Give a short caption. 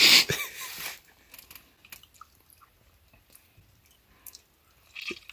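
A lime half squeezed by hand over an opened coconut: a few short, wet squeezing noises.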